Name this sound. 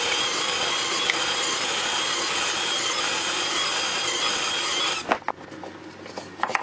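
cordless drill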